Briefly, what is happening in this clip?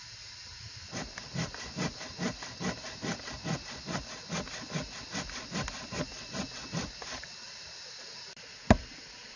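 Repeated blows of a tool on wood.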